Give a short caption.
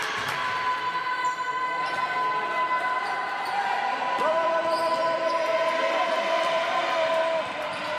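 A basketball being dribbled on a hard gym floor, with players' voices calling out across the hall.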